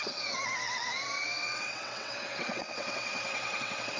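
HPT cordless mixer drill on speed 1 running steadily, its paddle churning stiff, partly dry mortar. The motor whine sags in pitch about half a second in under the heavy load and recovers without stalling, with a few knocks about three seconds in.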